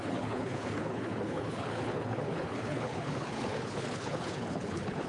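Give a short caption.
Wind buffeting the microphone over the steady drone of racing jet ski engines out on the water, with surf washing in.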